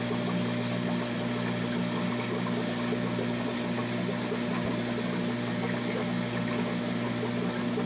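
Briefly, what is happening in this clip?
Aquarium pump running: a steady low hum with a faint, constant trickle of water.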